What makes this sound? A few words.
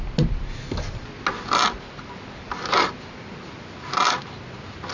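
tool on wood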